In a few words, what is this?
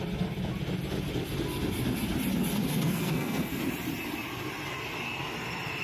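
steam locomotive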